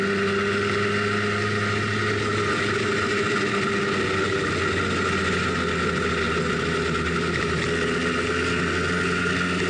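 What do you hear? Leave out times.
Simson Schwalbe KR51/2 scooter's small two-stroke single-cylinder engine running steadily under way.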